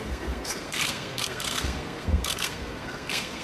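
Press cameras' shutters clicking irregularly, several in quick succession, over a steady hall noise, with a few low thumps; the loudest comes about halfway through.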